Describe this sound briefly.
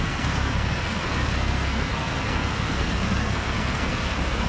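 Off-road 4x4 engine running at low revs, its low rumble shifting in pitch a few times, under a steady rushing hiss.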